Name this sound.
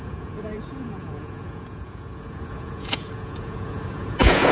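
shotgun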